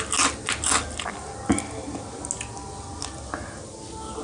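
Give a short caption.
A person biting and chewing a raw green chili close to the microphone.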